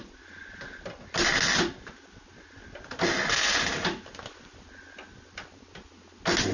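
Welding arc crackling in three short tack-weld bursts of under a second each, on a car's body sill. Each burst starts and stops abruptly.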